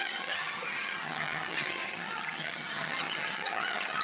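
A basketball dribbled on a hardwood court, with short sneaker squeaks over the hum of the arena.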